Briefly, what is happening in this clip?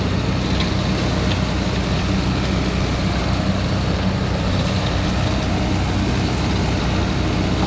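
Ford farm tractor's engine running steadily under load, driving a pull-type forage harvester through the PTO as it chops grass and blows it into the trailing forage wagon.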